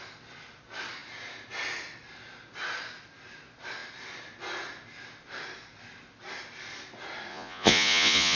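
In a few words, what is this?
breathing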